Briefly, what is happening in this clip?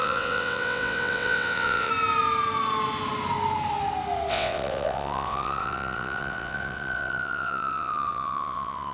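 Los Angeles Fire Department engine rumbling.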